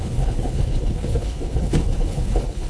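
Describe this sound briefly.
Low, steady rumble of a car driving over a snowy street, picked up by a dash cam microphone inside the cabin.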